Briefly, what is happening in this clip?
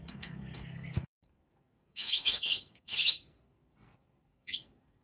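Lovebirds calling in fast runs of short, shrill chirps and chatter.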